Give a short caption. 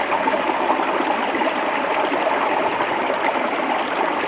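A small rocky stream spilling over stones into a shallow pool: a steady rush of running water that never changes.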